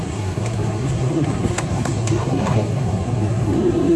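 Busy indoor hall ambience: a steady low rumble with background voices, and a few light clicks in the middle.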